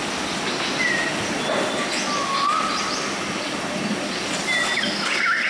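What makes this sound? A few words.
bird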